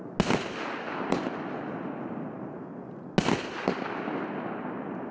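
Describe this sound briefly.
A 36-shot, 2-inch consumer firework cake firing shot after shot.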